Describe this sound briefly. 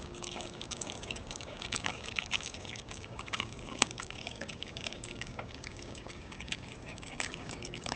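Dog chewing raw meat and organs with its mouth open: irregular wet smacks and crunching clicks.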